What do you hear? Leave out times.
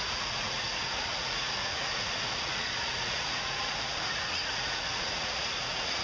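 Hot tub water churned by its jets: a steady, loud rushing noise that does not let up.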